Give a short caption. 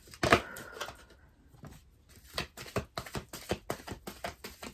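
Oracle card deck being shuffled in the hands: a steady run of soft card flicks, with a few louder snaps.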